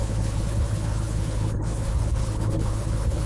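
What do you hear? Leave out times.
Steady low hum with a stack of even overtones and faint hiss underneath, broken by a few soft low bumps.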